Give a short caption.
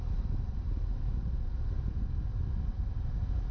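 BMW F700GS's parallel-twin engine running steadily while riding at speed, heavily mixed with low wind rumble on the camera's microphone.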